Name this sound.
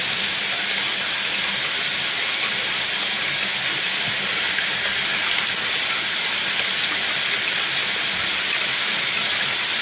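thunderstorm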